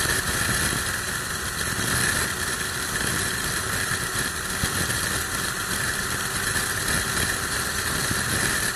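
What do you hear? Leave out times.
Motorcycle riding at highway speed, its engine running steadily under heavy, gusting wind noise on the microphone from a strong crosswind.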